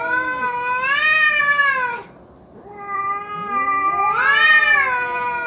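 Ginger cats in a face-off yowling at each other: two long, wavering yowls, the first fading out about two seconds in and the second starting about a second later with another voice rising under it. This is the drawn-out warning yowl of a territorial standoff before a fight.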